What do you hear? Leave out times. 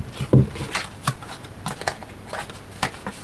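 Cardstock being folded along its score lines and creased with a bone folder: scattered crisp rustles, scrapes and light taps of card.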